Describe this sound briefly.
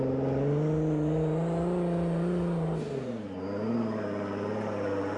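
4x4 vehicle engine running and revving, its pitch rising and falling.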